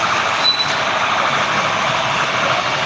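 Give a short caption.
Sharp, loud bangs of police firing during a street protest.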